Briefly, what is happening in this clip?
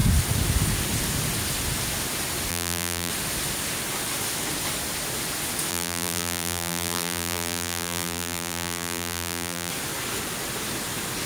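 Heavy thunderstorm rain pouring steadily, with several low rumbling surges.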